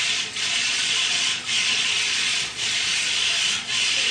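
Fully automatic saree rolling machine running: a steady rubbing, hissing noise that dips briefly about once a second, four times, in an even rhythm as its moving part works over the saree.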